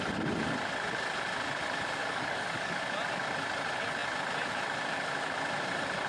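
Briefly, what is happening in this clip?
Steady rush of motorway traffic passing at a distance.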